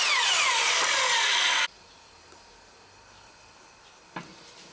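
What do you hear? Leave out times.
Electric mitre saw cutting a thin pine strip, its motor whine falling in pitch as the blade spins down.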